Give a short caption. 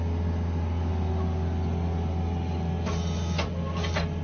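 Skid loader engine running steadily under load, driving a hydraulic auger boring a pier hole in dry soil, with a steady hum and a higher hydraulic whine.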